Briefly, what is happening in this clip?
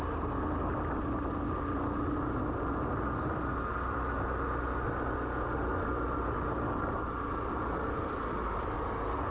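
Vehicle engine running steadily while driving, its pitch drifting gently up and down over a low rumble.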